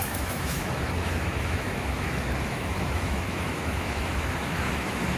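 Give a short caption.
Steady hiss and low rumble of heavy rain heard from inside the room.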